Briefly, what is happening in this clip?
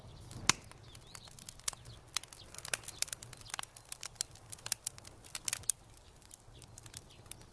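Bonfire of split wood logs crackling, with many irregular sharp pops over a steady low rumble.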